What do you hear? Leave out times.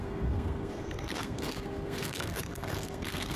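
Light rustling and crinkling from something being handled.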